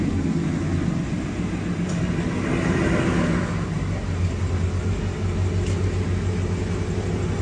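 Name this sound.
car engine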